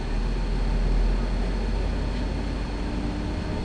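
Tour coach running along a city street, heard from inside the passenger cabin: a low engine and road rumble, heaviest for the first couple of seconds and then steady, with a faint thin high whine held underneath.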